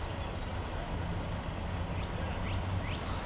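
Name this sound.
diesel engine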